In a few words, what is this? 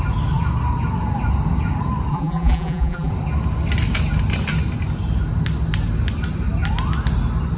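bird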